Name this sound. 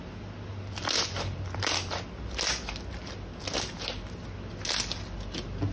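slime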